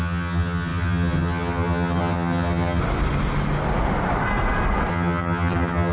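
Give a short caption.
Steady low rumble of traffic or a vehicle.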